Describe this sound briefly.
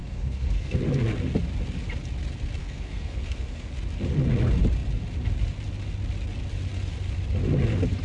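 Inside a moving car in the rain: steady low road rumble and rain on the glass.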